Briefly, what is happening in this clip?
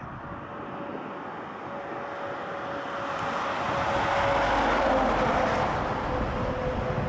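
DAF XF tractor unit pulling a loaded curtainsider trailer along the road, its engine and tyre noise growing steadily louder as it approaches and comes close, with a slowly falling hum in the noise.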